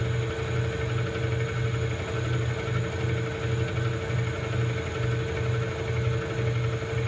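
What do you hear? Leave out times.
Milling machine spindle driving a twist drill into a two-stroke crankshaft's flywheel to drill a balancing hole: a steady motor hum with a higher whine.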